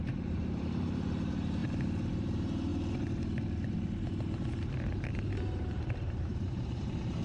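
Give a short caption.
Harley-Davidson Dyna Street Bob's V-twin engine running steadily as the motorcycle rides along a street, picked up by a camera clamped on the bike.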